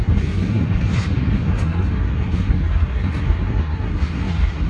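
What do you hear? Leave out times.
CSX freight train passing.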